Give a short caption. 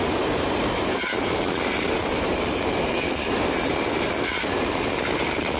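Ryobi cordless angle grinder cutting into a concrete block.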